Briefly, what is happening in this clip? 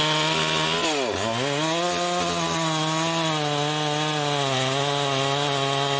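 Ported Stihl 046 two-stroke chainsaw cutting through a large log round, running hard under load.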